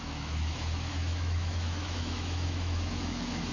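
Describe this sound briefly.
Irish Rail diesel multiple unit's underfloor engines running at the platform with a steady low drone.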